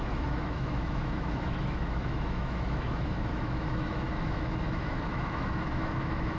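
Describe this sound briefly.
Electric train running, heard from on board: a steady rumble of wheels on rails with a low hum, broken by a few sharp clicks or knocks.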